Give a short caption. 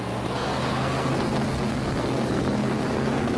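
Airboat's 572 cubic inch big block Chevy V8 driving a counter-rotating propeller, running at speed. The engine note rises and falls several times with the throttle.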